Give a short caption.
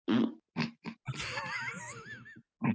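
Men laughing hard in broken, wheezy bursts: a wavering high laugh early on.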